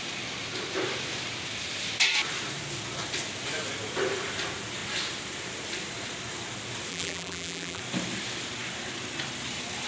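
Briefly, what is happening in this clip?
Steady background hiss with a faint low hum, broken by a few short clicks and knocks and brief faint voices.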